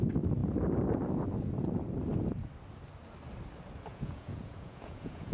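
Wind buffeting the camera's microphone: a low rumble that drops off about two and a half seconds in, leaving a quieter wind hiss.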